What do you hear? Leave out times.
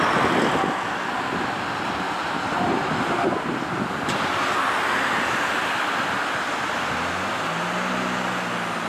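Steady outdoor traffic noise with wind, swelling a few times as vehicles pass.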